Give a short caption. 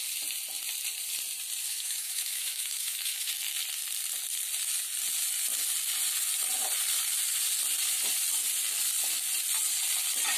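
Cut okra sizzling as it sautés in hot sesame oil in a metal kadai, being fried dry so it won't turn slimy. A slotted metal spoon scrapes and knocks against the pan a few times as it is stirred.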